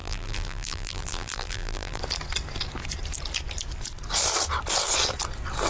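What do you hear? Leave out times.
Close-miked eating of spicy sauced pork ribs.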